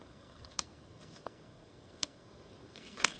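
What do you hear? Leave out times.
Irregular sharp taps and clicks of a hiker walking on bare rock.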